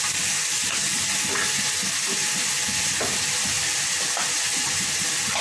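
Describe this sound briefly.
Onion-tomato masala sizzling in a heavy black iron kadai, with a steel spoon stirring it and scraping and clicking against the pan about a dozen times.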